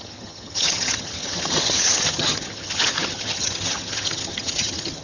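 Dry vegetation rustling and crackling, starting about half a second in, with one sharp snap a little before the end.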